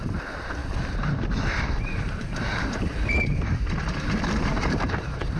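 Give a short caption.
Downhill mountain bike riding fast over a rough trail, heard from a camera on the rider or bike: a constant clatter of frame, chain and tyres over rocks and roots, with many sharp knocks and wind rushing over the microphone.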